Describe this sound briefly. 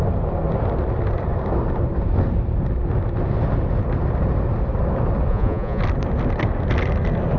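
Yamaha XMAX scooter's single-cylinder engine running at a steady cruise under a dense low rumble of wind and road noise.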